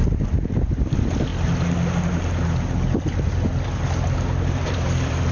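A small fishing boat's engine running steadily under way, its low hum clearest from about a second in, with wind buffeting the microphone and water rushing along the hull.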